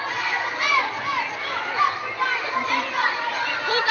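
Many children talking and shouting at once, a steady crowd of kids' voices with no single speaker standing out.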